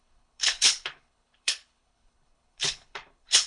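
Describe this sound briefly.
Glock 17 pistol's slide being racked by hand over and over, sharp metallic clacks, often in quick pairs as it goes back and snaps forward. It is feeding and ejecting snap caps in a functions check of a reassembled magazine.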